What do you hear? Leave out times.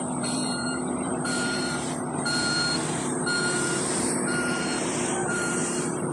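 HD 99 tandem road roller's diesel engine running steadily while compacting fresh asphalt.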